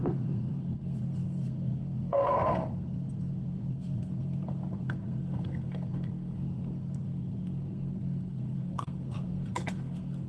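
Kitchen handling sounds over a low steady hum. There are two sharp clicks at the start, a short loud rattle about two and a half seconds in, and light scattered clicks later, as peeled garlic cloves are handled in a metal mesh strainer and tipped into a bowl.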